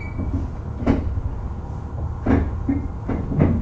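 Four separate knocks and clunks: one about a second in, one midway, and two close together near the end, over a steady low room hum. A short high tone fades out at the very start.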